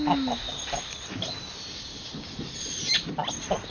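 Vervet monkeys screaming during a fight: a high-pitched shriek that breaks off briefly about a second in, resumes and holds until about three seconds in, then gives way to short calls.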